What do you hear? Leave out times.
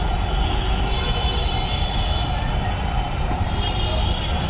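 Busy street traffic: a steady low rumble of vehicles with horns tooting and held over it, and voices in the background.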